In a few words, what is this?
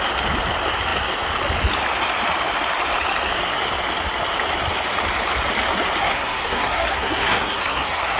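fish splashing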